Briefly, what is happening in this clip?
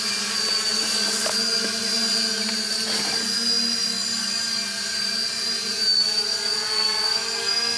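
Six Avroto 770kv brushless motors spinning Graupner 11x5 propellers on a 900 mm VulcanUAV hexacopter in flight: a steady buzzing drone with a high whine, its pitch wavering up and down as the craft is steered.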